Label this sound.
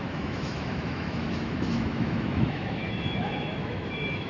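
outdoor background noise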